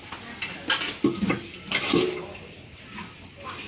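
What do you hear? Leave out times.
A spoon and a wooden spatula knocking and scraping in a metal cooking pot as spices are added and meat is stirred: irregular clinks and knocks.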